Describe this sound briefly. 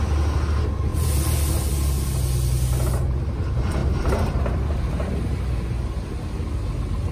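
Bus engine running with road noise, heard from inside the moving bus: a steady low drone.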